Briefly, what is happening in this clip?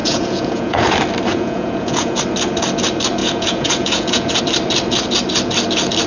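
Small bristle brush wet with thinner scrubbing a spark plug's threads and electrode end in quick back-and-forth strokes, loosening carbon deposits.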